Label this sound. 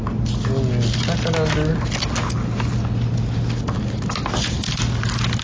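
paper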